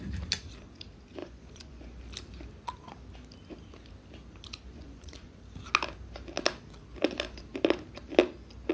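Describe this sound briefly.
Dry Balak-brand slate pencil pieces bitten and chewed right at a small clip-on microphone held to the mouth.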